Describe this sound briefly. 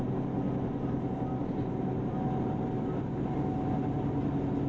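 Steady engine and road drone of a vehicle driving, heard from inside the cab, with a low hum held throughout.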